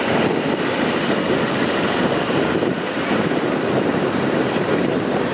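Steady, loud noise of heavy road-construction machinery and vehicles running, starting abruptly.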